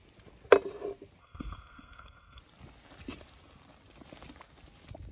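Fried chicken pieces pushed off a wooden board with a metal slotted spoon into a pot of creamy sauce: one sharp knock about a second in, then soft splashes, scrapes and small clicks.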